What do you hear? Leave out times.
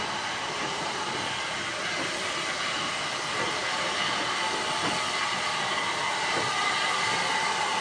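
Southern Railway U class steam locomotive No. 1638 coming in slowly, a steady hiss of steam with a whistling tone in it, growing louder as it nears, with a few faint clanks.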